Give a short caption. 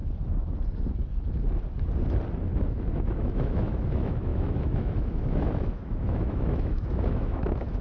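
Wind buffeting the microphone of a helmet-mounted GoPro as a mountain bike descends a loose dirt trail, with tyres crunching over the dirt and the bike rattling over bumps. The low rumble is steady.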